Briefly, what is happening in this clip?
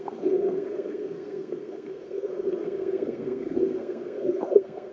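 Muffled underwater noise of water moving around the camera, swelling and fading unevenly.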